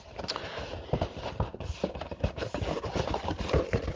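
Irregular knocks and clatter of things being handled and set down on a wooden desk, a dozen or so short hits. The loudest come at the very start and near the end.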